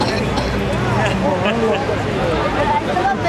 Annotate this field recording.
orchestrals protesting for own rights in front of their theatre, 20/03/2009